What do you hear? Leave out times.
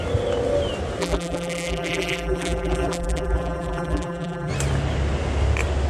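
Creek-side outdoor ambience.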